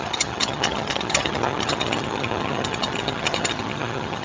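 Metal nut being spun by hand down a threaded J-bolt on a small-engine disc muffler's end cap, making quick, irregular light metal clicks, several a second.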